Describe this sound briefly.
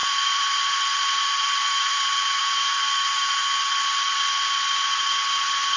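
Backpacking gas stove burning steadily under a pot of about 750 ml of water being brought to the boil.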